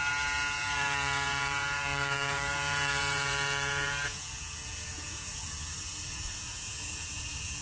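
ERC TimSav DIY CNC foamboard cutter at work: its stepper motors whine in steady tones as the gantry carries the needle along the cut, shifting pitch about one and a half seconds in and stopping abruptly about four seconds in. Under it the spun-up needle cutter keeps a high, hissy buzz going.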